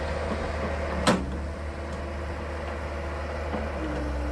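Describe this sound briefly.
2005 Bobcat 442 mini excavator's diesel engine running steadily under hydraulic load as the machine moves.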